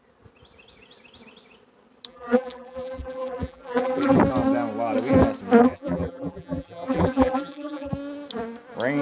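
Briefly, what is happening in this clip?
Honeybees buzzing around an open hive, a steady hum.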